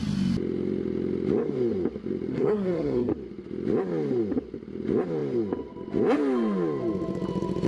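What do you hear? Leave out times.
BMW S1000RR inline-four sportbike engine revved through a Yoshimura R55 exhaust.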